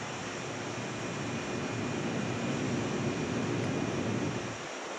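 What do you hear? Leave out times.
Steady rushing and humming of electric trains at a platform: a JR West 227 series 'Red Wing' EMU pulls away while a yellow EMU stands close by, its on-board equipment giving a constant whine.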